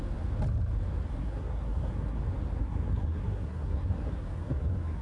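Inside a car cabin at highway speed: a steady low rumble of road and engine noise.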